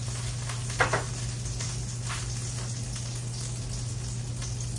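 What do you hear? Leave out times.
Country fried steaks frying in oil in a pan, a steady sizzle over a constant low hum, broken by several sharp clinks and knocks of a utensil against the pan.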